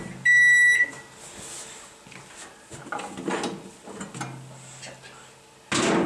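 Microwave oven's end-of-cycle beep: a single high, steady beep about half a second long, the last of a series, with a sharp click just before it. Faint handling sounds follow, and a louder knock comes near the end.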